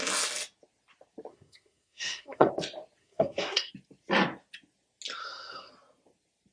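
A person drinking: a loud sip of Slurpee slush through a straw near the start, then several sharp knocks as the plastic cup and a glass beer bottle are handled on the table, and swallows and a breathy exhale from the bottle near the end.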